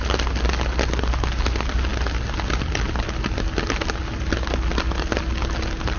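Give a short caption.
Heavy rain falling on an umbrella overhead: a dense, unbroken crackle of drops, with a steady low rumble underneath.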